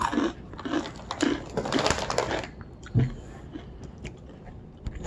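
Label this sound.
chewing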